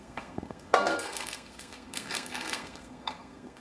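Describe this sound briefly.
Kitchen handling sounds: a plastic bag rustling and things knocking and clinking against a stainless steel mixing bowl.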